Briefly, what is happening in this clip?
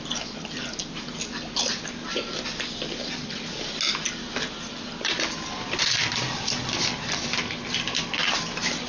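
Eating noises at a table: scattered crisp crunches and small clicks and knocks of plates and cutlery.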